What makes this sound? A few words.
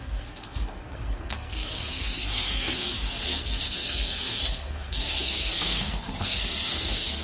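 RC car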